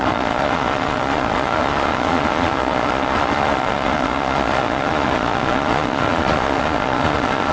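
Steady drone of a ship's machinery, with a constant hum that holds the same pitch throughout.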